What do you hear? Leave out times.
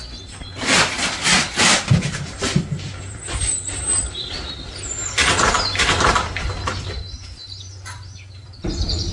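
Small birds chirping in short high calls, with bursts of rustling and handling noise in between.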